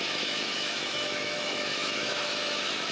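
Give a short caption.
Steady din of pallet mill machinery running: saws and board conveyors going together.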